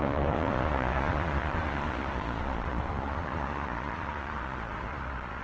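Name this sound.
road traffic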